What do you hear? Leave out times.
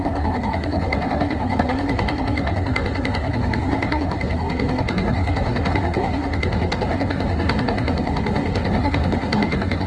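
Metalworking machine tool running steadily, with a motor hum and cutting noise as it works a metal part.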